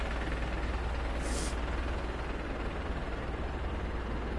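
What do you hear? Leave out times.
Steady city-street traffic noise with a low rumble.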